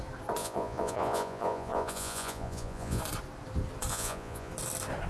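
Light metallic clinks and taps, about seven in quick succession, followed by a few short scraping sounds.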